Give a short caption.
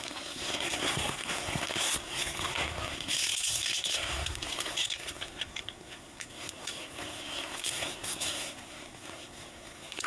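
Nylon sleeping-bag and stuff-sack fabric rustling and crinkling in irregular bursts as it is handled and stuffed, with occasional light clinks of metal tent poles.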